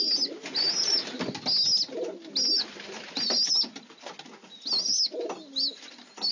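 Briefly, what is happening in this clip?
Young pigeons cooing.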